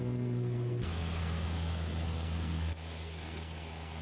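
A steady low engine-like hum that jumps to a lower, stronger drone about a second in and turns quieter near the end.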